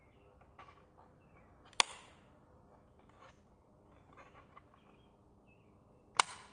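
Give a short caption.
Sharp plastic snaps and clicks as a plastic trim tool pries an MK7 GTI's mirror LED turn-signal assembly out of its housing.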